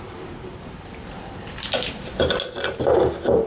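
Fresh coriander leaves and stems rustling and crackling as they are pressed by hand into a tall plastic blender beaker, with a few light knocks of the plastic. It starts about one and a half seconds in, after a quiet spell.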